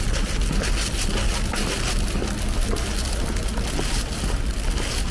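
Footsteps on pavement at an even walking pace, about two steps a second, over a steady low rumble.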